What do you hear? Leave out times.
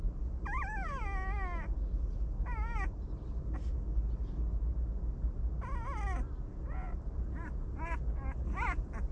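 Puppies whining and crying.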